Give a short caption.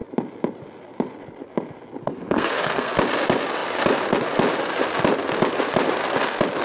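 Distant aerial fireworks going off.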